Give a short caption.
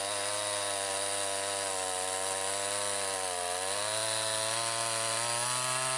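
Chainsaw cutting through a fallen tree trunk.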